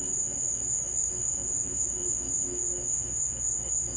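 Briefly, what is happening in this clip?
A chorus of night insects trilling: one steady, high-pitched buzz that pulses in a quick, even rhythm.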